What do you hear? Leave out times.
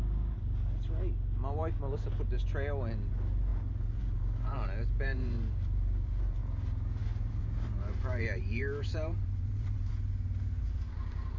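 Side-by-side UTV running and driving, a steady low engine rumble throughout.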